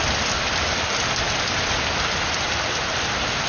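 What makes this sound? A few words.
hiss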